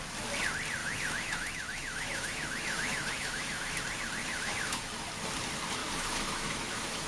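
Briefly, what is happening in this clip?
Heavy rain mixed with hail falling on a parking lot and parked cars, a dense steady hiss.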